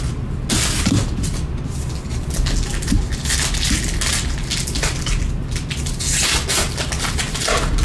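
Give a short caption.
Foil trading-card pack wrappers being torn open and crinkled by hand, an uneven rustling broken by a few short sharp clicks.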